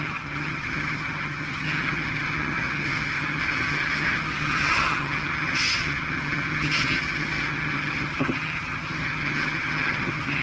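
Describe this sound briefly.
Steady rush of wind over a bike-mounted camera's microphone, with road-bike tyres humming on tarmac at about 25 mph.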